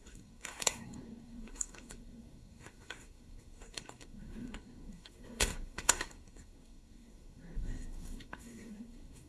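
Plastic 3x3 Rubik's cube being turned by hand: irregular clicking and clacking of the layers as they rotate, with a few sharper snaps about half a second in and around five and a half seconds in.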